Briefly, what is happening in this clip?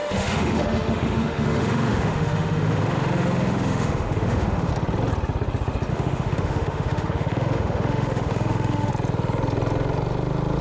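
A Predator 212cc single-cylinder four-stroke mini bike engine, fitted with a billet aluminium rod and a lighter billet flywheel.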